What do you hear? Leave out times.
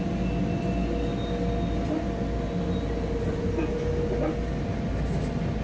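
Long Island Rail Road commuter train at speed, a loud steady rumble of wheels on rail heard inside the passenger car.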